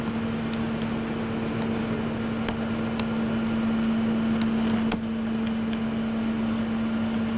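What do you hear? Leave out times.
A steady machine hum.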